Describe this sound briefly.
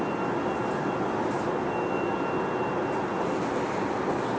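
Sotetsu 11000 series electric train heard from inside the car, running just after pulling out of a station. It gives a steady rumble of wheels and traction motors.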